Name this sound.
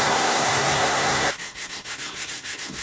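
wire brush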